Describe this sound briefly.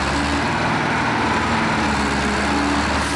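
Farm tractor diesel engine working through deep mud, its note rising and falling as the throttle changes.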